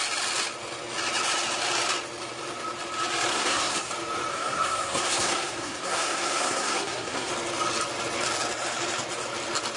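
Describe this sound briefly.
Bandsaw running, its blade cutting a sheet-metal blank, with a continuous rasping cutting noise that rises and falls as the piece is fed along a curved line.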